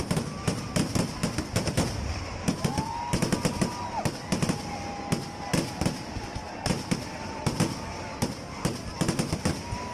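Temple-festival fireworks (vedikettu) going off in a rapid, continuous run of sharp bangs and cracks, several a second. A few held whistling tones sound over the bangs.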